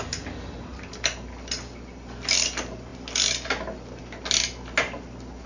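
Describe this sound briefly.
A hand wrench working the flywheel bolt of a small two-stroke engine.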